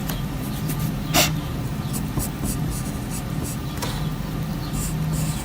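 Pencil sketching on paper: a run of short, scratchy strokes, faint throughout. A single sharp click about a second in is the loudest moment.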